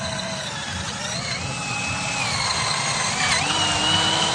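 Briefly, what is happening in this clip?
Cordless battery drill boring into a jackfruit tree root.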